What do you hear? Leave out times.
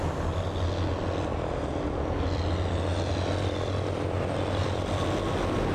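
A line of diesel tractors driving past one after another, their engines running steadily.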